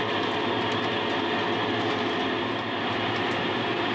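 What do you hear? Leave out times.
A model railway train running on the layout's track: a steady mechanical hum with several constant tones, and now and then a faint light click.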